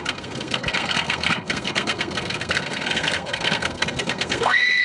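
Wooden roller coaster train rattling fast along its track, with wind buffeting the phone's microphone. A girl screams near the end.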